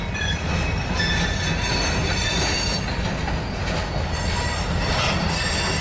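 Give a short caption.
Freight cars rolling through a rail yard, their steel wheels squealing in high-pitched tones over a steady low rumble.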